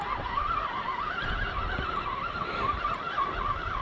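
Carp reel's baitrunner (free-spool) clicker buzzing without a break as a hooked fish pulls line off the spool. The buzz wavers up and down in pitch as the fish's pull speeds up and slows.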